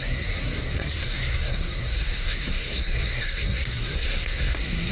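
Motorboat running at speed over open water: a low, rough rush of engine, hull and wind buffeting the microphone, with a few sharp ticks of spray hitting the camera.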